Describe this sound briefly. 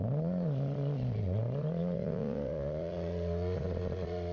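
Suzuki Hayabusa's inline-four engine revved in a few quick rises and falls.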